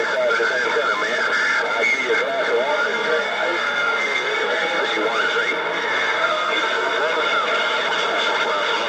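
Galaxy radio transceiver's speaker playing received radio traffic. Voices are buried in loud, steady static, too garbled to make out.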